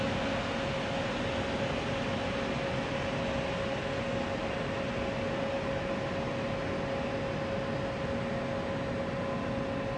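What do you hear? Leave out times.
Jet turbine noise from a Japan Airlines Boeing 737-800 parked at the gate: a steady rushing hiss with a whine, slowly getting quieter.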